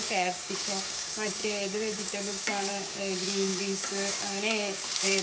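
Chopped onions sizzling in hot oil in an enamel pot, early in frying while still pale, stirred with a wooden spatula scraping through them. A wavering pitched sound comes and goes in short bursts over the sizzle.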